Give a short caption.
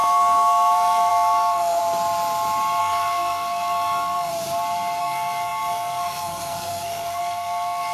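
Pacific-type steam locomotive No. 850 hissing steam.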